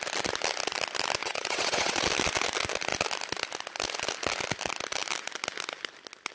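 A ground firework (a Laser Streamer) burning with dense crackling and popping. It thins out and dies away near the end as it burns out.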